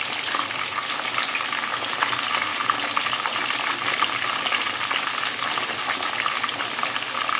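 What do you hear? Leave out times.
Whole mojarra fish deep-frying in hot oil in a pan: a steady crackling sizzle.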